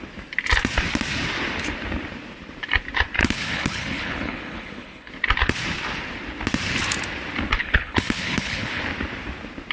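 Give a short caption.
Aerial fireworks display.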